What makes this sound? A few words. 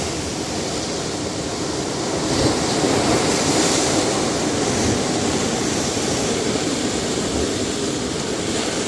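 ocean surf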